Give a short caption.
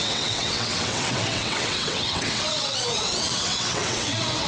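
Several electric RC stadium trucks racing: their motors whine, rising and falling in pitch again and again as they speed up and slow through the corners, over a steady hall noise.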